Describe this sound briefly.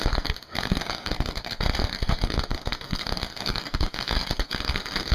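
A 5,000-count string of firecrackers going off on the ground: a rapid, unbroken run of sharp pops that keeps up without a pause.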